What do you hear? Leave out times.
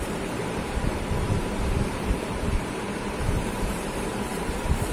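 Steady rushing background noise with an uneven low rumble underneath, and no speech.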